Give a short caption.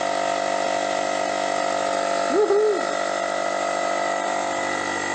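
Small electric air pump running steadily with a loud, even motor hum, pushing air through a home-made smoke machine.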